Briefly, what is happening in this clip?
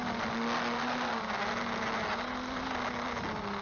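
Quadcopter's 2212 920KV brushless motors and 9-inch propellers humming loudly, heard from the drone's own camera, the pitch wavering up and down continually, with wind rushing over the microphone.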